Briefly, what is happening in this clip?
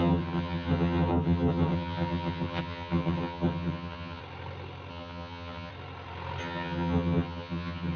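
JCB backhoe loader's diesel engine running as the backhoe arm digs soil.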